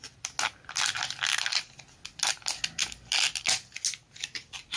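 Clear plastic toy wrapper crinkling and rustling in the hands as a small plastic figure is worked out of it, in irregular crackly bursts with the sharpest crackle about three seconds in.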